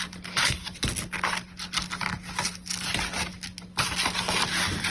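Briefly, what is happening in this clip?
Paper banknotes and a cash envelope being handled: bills rustling and sliding as they are tucked into the envelope and counted, with small scrapes and taps on the table.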